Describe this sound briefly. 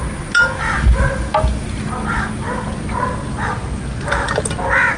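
Birds calling in runs of short, repeated calls, with a few sharp clicks scattered through.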